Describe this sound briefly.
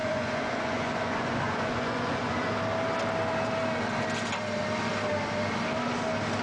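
John Deere 690 excavator's diesel engine running steadily under load, heard from inside the cab, with a steady high whine over the engine hum.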